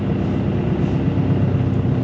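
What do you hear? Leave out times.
Car engine running at low revs, heard from inside the cabin as a steady low hum while the car creeps slowly.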